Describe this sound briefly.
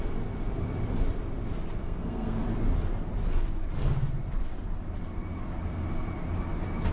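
Motorhome driving at road speed, heard from inside the cab: a steady low engine and road rumble with a few scattered clicks and rattles and a faint steady high whine.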